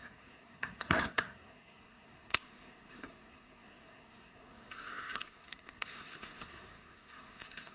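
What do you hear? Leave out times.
Metal hand tools clicking, tapping and scraping against the metal housings of a hammer drill as it is taken apart.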